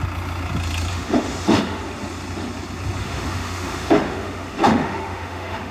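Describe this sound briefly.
Eicher tractor's diesel engine running steadily while it drives the hydraulic tipper raising the loaded trailer bed.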